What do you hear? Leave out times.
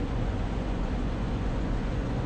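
Heavy truck's diesel engine running steadily as heard from inside the cab.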